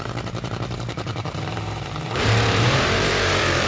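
Top Fuel dragster's supercharged nitromethane V8 running with a fast, even crackle, then about two seconds in opening up for the burnout: much louder, its pitch rising and falling as the rear tyres spin.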